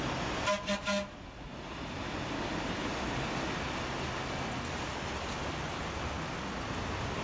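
A horn sounds three quick toots about half a second in, over the steady running noise of a 1914 streetcar rolling past on its rails.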